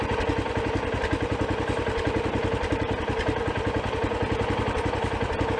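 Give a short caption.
An engine idles steadily in the background.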